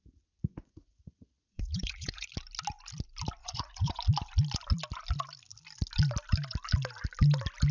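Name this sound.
liquid pouring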